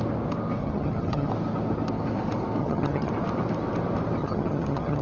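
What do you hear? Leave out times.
Norfolk Southern diesel-hauled freight train approaching on a curve.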